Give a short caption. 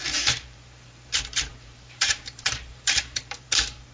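Smith-Corona typewriter typing.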